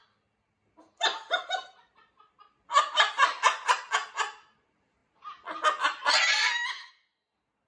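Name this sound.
macaw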